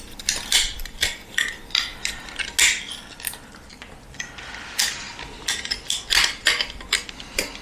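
Snap-off utility knife blade scraping cured expanding foam off the barrel of a Teflon-coated foam gun: irregular short scrapes and clicks, some of them sharp, with a quieter lull around the middle.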